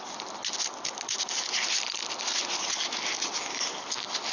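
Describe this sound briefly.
Parcel tape and plastic crackling and tearing, with many sharp clicks, as a taped-up mobile phone is unwrapped and handled.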